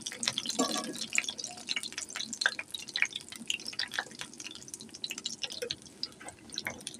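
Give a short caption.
Battered eggplant-and-potato chops deep-frying in hot oil: a steady sizzle thick with rapid crackling and popping.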